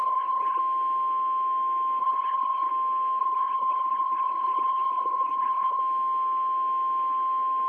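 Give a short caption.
NOAA Weather Radio 1050 Hz warning alarm tone.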